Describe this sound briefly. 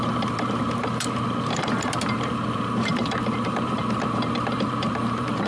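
Early-1900s Deering reaper's gearing and rake mechanism running.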